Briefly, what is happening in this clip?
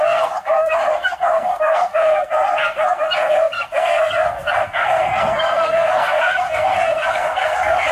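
A pack of beagles baying and yipping without pause in overlapping voices, the cry of hounds running a rabbit's trail.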